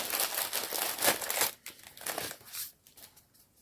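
Cross-stitch kit packaging crinkling as it is handled, dense for about two seconds, then a few short rustles before it goes quiet near the end.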